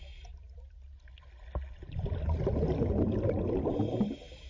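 Underwater bubbling and gurgling over a low rumble, swelling louder from about two seconds in to just past four seconds, with a single sharp click shortly before the swell.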